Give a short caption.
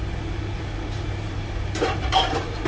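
A steady low hum with a few scattered knocks and clinks of kitchenware.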